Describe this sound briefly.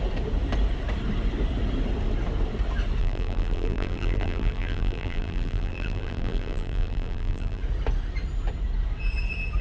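DL-41 diesel locomotive of a narrow-gauge forest railway running steadily along the line.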